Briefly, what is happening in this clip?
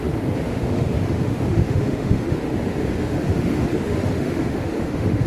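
Ocean surf breaking and washing up the shore as a steady rush, with wind gusting on the microphone as a low rumble.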